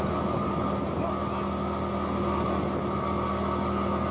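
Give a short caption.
Electric disc wood chipper running.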